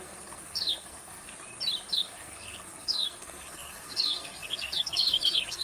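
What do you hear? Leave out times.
Kecial kuning, a white-eye, calling.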